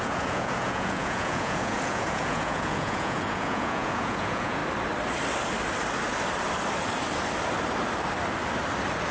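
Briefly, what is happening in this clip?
Steady street traffic noise, an even wash of passing-car sound with no single vehicle standing out.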